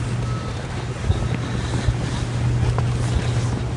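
Steady low hum of an engine running somewhere in the background, with a few soft crunches of footsteps in deep snow about a second apart.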